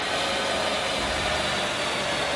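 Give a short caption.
Audi RS5's V8 on a chassis dyno with an aftermarket HMS exhaust, over the steady rush of the dyno's cooling fan.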